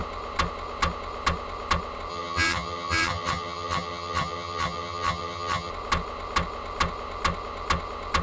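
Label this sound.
ticking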